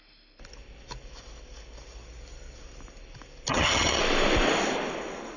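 A hand-held mousetrap-style time-delay fuze going off: a sudden sharp pop about three and a half seconds in as its ignition composition flashes, then a loud fizzing hiss that fades over about two seconds as smoke pours out. It is one of the failures the maker puts down to overfilling the fuze with ignition composition.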